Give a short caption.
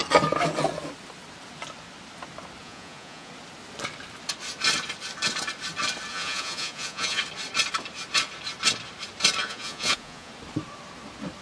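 Cooking utensils clinking and scraping against pots and dishes in scattered clatters.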